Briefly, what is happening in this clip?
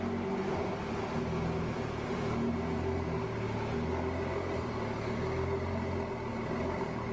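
Ford GT's twin-turbo 3.5-litre V6 idling steadily.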